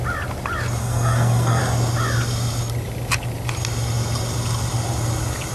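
A bird calling in the distance: about five short calls in quick succession, roughly two a second, over a steady low hum. Two sharp clicks follow a little past the middle.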